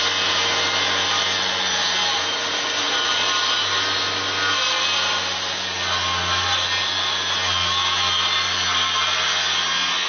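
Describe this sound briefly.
DeWalt 60V cordless circular saw cutting a straight line through a countertop, its blade running steadily under load for the whole stretch.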